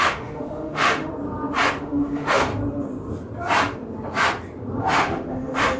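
Hand spatula scraping across a wall while spreading texture paint for a spatula-pattern finish: short strokes, about eight of them, a little under a second apart.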